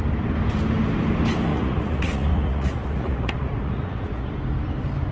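Steady low rumble of car-park background vehicle noise, with a few faint sharp clicks.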